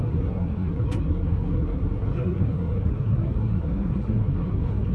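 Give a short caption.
Steady cabin noise inside an Airbus A319 on approach to land.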